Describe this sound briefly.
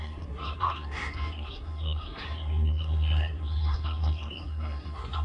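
Geese honking on and off in short, repeated calls, over a steady low rumble.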